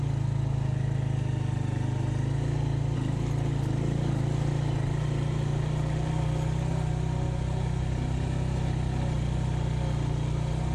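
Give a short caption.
Scrambler motorcycle's engine running at steady throttle.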